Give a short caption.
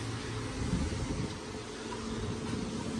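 Self-service car wash: a low steady hum while the foam brush is worked over the car.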